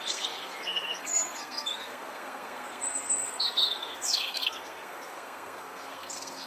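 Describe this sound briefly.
European robin singing: short, high, thin warbling phrases with pauses between them, over steady background noise.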